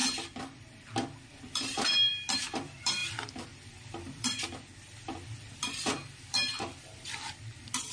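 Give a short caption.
Metal spatula scraping and clinking irregularly against an aluminium kadai as shredded cabbage and potatoes are stirred and tossed, with a low sizzle of frying underneath.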